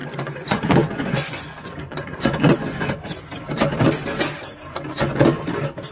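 Workshop work sounds: irregular sharp clicks and knocks over a steady low hum.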